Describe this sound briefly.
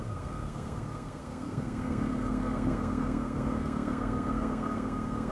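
A motor vehicle engine running at a steady speed.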